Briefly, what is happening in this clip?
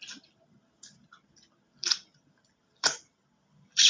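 Close-up mouth sounds of eating ripe mango flesh off the slice.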